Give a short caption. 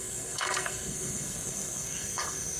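Great tit's bill clicking against peanuts in a metal window track.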